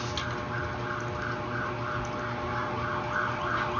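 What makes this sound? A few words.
siren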